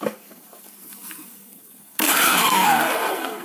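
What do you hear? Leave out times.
Handling clicks and knocks on the freshly refitted drive coupling.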